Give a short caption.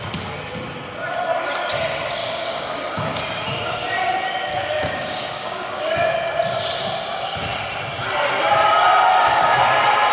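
Volleyball being played in a large echoing gym: sharp knocks of hands hitting the ball and the ball striking the hardwood floor, among the players' distant calls and chatter.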